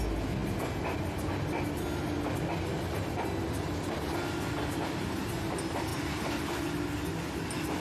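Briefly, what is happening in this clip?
Freight train's open-top wagons rolling past, a steady rumble of wheels on rails with repeated sharp clacks from the wheels.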